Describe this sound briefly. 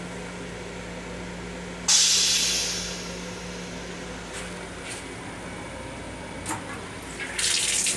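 Restroom sounds in a Long Island Rail Road M7 railcar over a steady low hum: the sink faucet running, short rushes of water and several sharp clicks.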